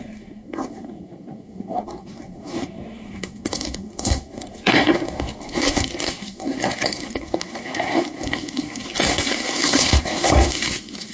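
Clear plastic shrink-wrap being torn and crinkled off a cardboard trading-card blaster box. It is quiet at first, then comes in crackling tears from about three and a half seconds in, thickest near the end.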